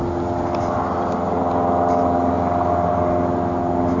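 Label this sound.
engine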